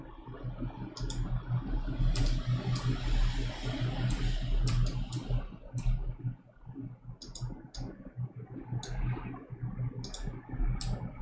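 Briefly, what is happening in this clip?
Computer mouse clicking at irregular intervals, sometimes several clicks in quick succession, over a steady low hum.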